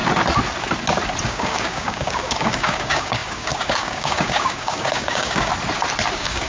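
Hoofbeats of a horse pulling a two-wheeled cart at a steady pace on a dirt and grass track, with irregular sharp clicks several times a second.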